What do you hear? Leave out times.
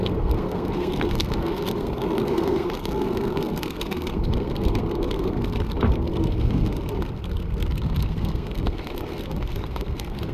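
A small fire of coconut husk crackling, with many small irregular pops, over a steady low rumble.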